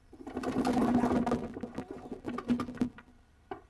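A long, rasping wooden creak with a steady pitch as a backyard playset's wooden climbing wall gives under a man's weight, lasting nearly three seconds. A short creak comes again near the end. The flimsy wall is yielding to the load.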